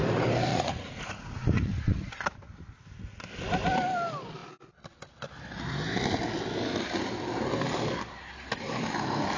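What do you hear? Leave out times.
Skateboard wheels rolling on rough pavement, with several sharp clacks of the board popping and landing during pop shove-it tries.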